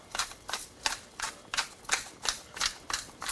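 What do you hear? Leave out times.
Hand pepper mill grinding black peppercorns.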